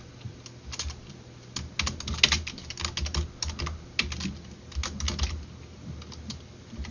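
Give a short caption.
Computer keyboard typing.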